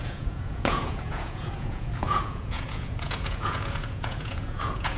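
A man breathing hard through a kettlebell Turkish get-up, taking a short forceful breath about four times, one for each step down to the floor, over a low steady room hum.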